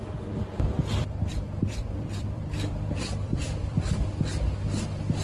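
A plastic-bladed spreader scraping white paste across leather in quick repeated strokes, about three to four a second, starting about a second in, with a few light knocks before it.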